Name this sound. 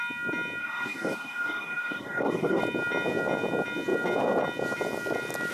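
crossing bell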